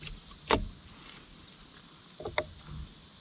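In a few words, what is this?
insects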